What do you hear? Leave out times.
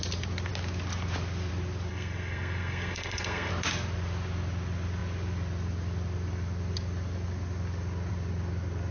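A 14 mm ratchet clicking in several short bursts as it tightens the timing belt tensioner bolt on a Mitsubishi Evo 9's 4G63 engine. A steady low hum runs underneath.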